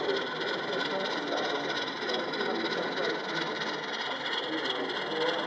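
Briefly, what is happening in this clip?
Background chatter of many people talking at once, a steady hubbub of voices with no single speaker standing out.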